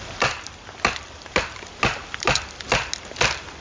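Batoning: a wooden baton knocking on the spine of a Benchmade Bushcrafter knife to split a small piece of wood, about eight sharp knocks at roughly two a second.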